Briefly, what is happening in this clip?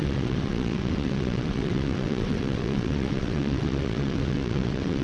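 Steady low rush of river water pouring over a low dam, an even rumbling noise that does not change.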